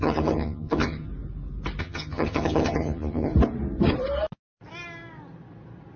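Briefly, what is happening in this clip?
Domestic cats meowing in short calls across several quick cuts. A long middle stretch holds loud, irregular sounds.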